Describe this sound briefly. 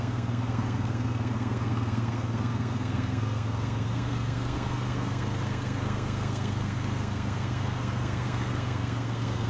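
ATV engine running at a steady speed as the quad is ridden, loud and close, a constant low hum.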